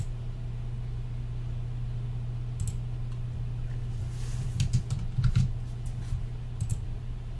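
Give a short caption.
Scattered clicks of a computer keyboard and mouse.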